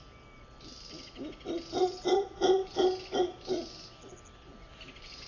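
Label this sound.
animal call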